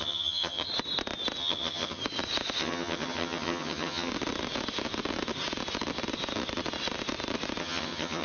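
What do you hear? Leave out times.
Aerial fireworks display in a dense barrage: rapid, continuous bangs and crackling from many shells bursting at once. Through the first two-thirds, short high whistles repeat over the barrage.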